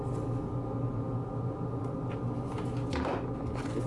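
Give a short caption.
Steady low electrical hum of room tone.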